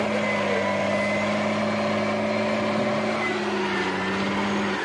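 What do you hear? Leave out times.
John Deere 7720 tractor's six-cylinder diesel engine running steadily under load while the tractor is stuck deep in mud.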